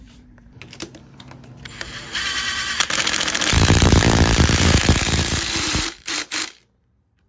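Cordless impact driver spinning a crank arm bolt down onto the motor's spindle, then hammering it tight in a loud, rapid rattle for about two seconds, followed by two short final bursts.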